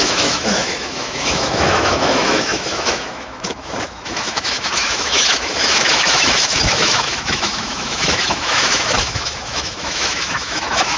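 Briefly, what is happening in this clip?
A pop-up speed tent handled and set up: its fabric and clear plastic windows rustle and scrape as it comes out of its carry bag and is opened.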